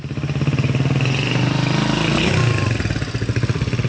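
Small motorcycle engine running as it approaches and passes, growing louder over the first second, then steady with a brief shift in engine pitch near the middle.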